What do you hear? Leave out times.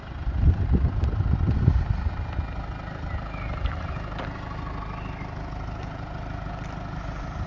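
Outdoor background.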